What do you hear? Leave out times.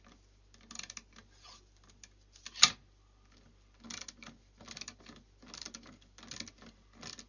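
LUX-TOOLS hand ratchet wrench clicking as it turns the pivot nut of a pair of garden shears.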